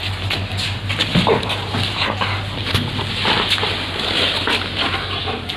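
A Labrador retriever playing tug-of-war with a cloth: the dog's play noises, with the fabric rustling in a run of short scuffs and clicks.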